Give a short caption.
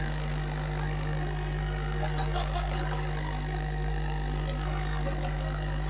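Steady electrical hum, even and unchanging, with faint crowd voices underneath.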